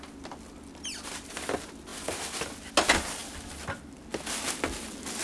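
Footsteps and the rustle of a full plastic bin bag being carried, with irregular scuffs and knocks, the sharpest about two and a half seconds in.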